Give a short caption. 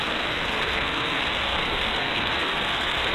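Loud, steady static hiss from a dashboard recorder's audio.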